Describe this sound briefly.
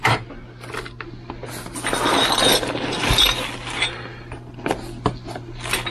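Clear plastic bag crinkling as it is cut open and a bundle of metal lathe change gears is unwrapped, with light metallic clinks of the gears knocking together.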